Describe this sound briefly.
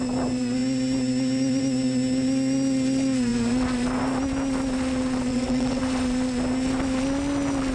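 Disco Pro drone's electric motors and propellers buzzing steadily, heard close up from the camera on the airframe. The pitch wavers slightly up and down several times as the throttle changes.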